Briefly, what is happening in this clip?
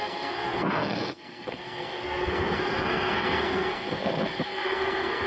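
Wind rushing over the microphone of a bicycle descending a paved highway at about 45 mph. It surges and dips in gusts.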